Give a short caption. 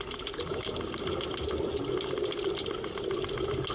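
Underwater ambience over a rocky reef: a dense, fast crackle of clicks over a steady hum, with low bubbling from a diver breathing out.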